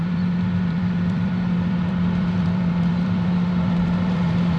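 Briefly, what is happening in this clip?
John Deere 8245R tractor's six-cylinder diesel engine running steadily under load while pulling a Case IH chisel plow, a constant low drone that grows steadily louder as the tractor approaches.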